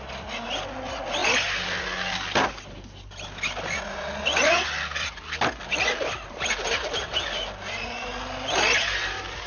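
Traxxas Sledge electric RC monster truck driving hard on concrete, its motor whining up and down repeatedly as it speeds up and slows. A few sharp knocks come from the truck hitting the ground.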